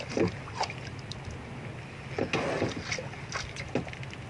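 Irregular light knocks and slaps around the hull of a small wooden boat, about eight short hits spread unevenly, over a faint steady background.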